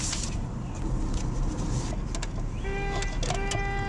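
Car cabin noise while driving: a steady low rumble with a few sharp clicks. About three seconds in, a steady single-pitched tone with a bright, reedy edge starts, breaks off briefly and resumes.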